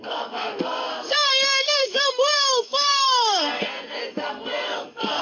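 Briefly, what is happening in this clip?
Call-and-response protest chanting.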